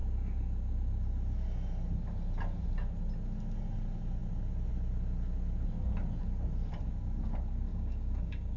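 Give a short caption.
Tracked excavator's diesel engine running steadily under load as the machine travels, heard from inside the operator's cab, with a few faint knocks.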